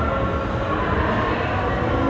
Berlin Bürknerstr., backyard window - night life
a party goes on somehwere in my backyard